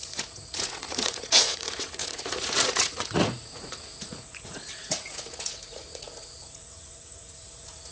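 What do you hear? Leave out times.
Scattered knocks, clicks and clatter of things being handled.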